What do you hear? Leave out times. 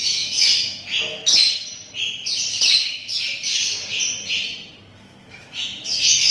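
Sooty-headed bulbul (kutilang) singing vigorously.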